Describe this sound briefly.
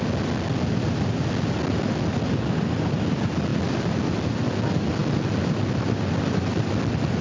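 Steady wind noise buffeting the microphone of a motorcycle moving at road speed, with the bike's engine and road noise mixed in underneath.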